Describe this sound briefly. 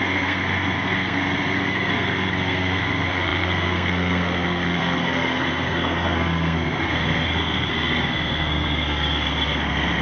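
Engine and propeller of a light high-wing plane in flight, heard from inside the cockpit: a loud, steady drone whose low note shifts slightly now and then.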